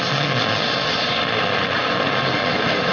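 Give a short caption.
AM radio static from a Kraco KID-581H tuned between stations on the AM band at night, a steady hiss and crackle.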